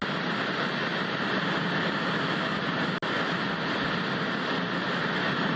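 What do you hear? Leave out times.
Steady hiss of television static, an even white-noise rush.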